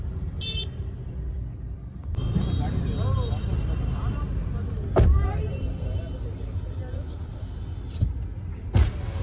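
Low, steady vehicle rumble of busy street traffic heard from inside a car, with faint, muffled voices. A single sharp knock about halfway through is the loudest sound.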